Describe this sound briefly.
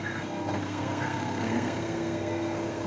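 Steady machine hum at a constant pitch, like a motor running.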